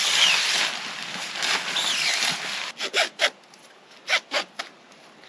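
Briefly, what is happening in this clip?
Heavy canvas rustling and flapping as a large tent is unfolded.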